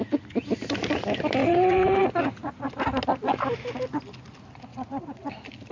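Chickens pecking sunflower seeds from an open hand: a quick, irregular patter of beak clicks. A hen gives one drawn-out call about one and a half seconds in, along with soft clucking.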